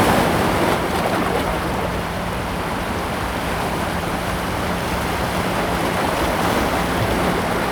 淡水觀海長提, New Taipei City - tide
On the banks of the river, tide, yacht
Zoom H2n MS+XY
New Taipei City, Taiwan, 5 January 2017